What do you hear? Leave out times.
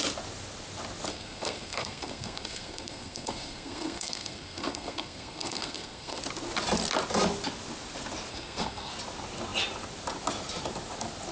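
Electrical wires and plastic connectors being handled and pushed into a tumble dryer's plastic cable clips: scattered light clicks and rustling.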